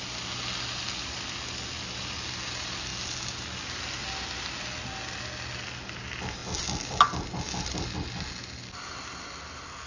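Coconut milk sizzling steadily in a hot oiled frying pan as it is poured over a fried fish on a banana leaf. The sizzle grows busier with crackling for a couple of seconds, with one sharp clink about six and a half seconds in.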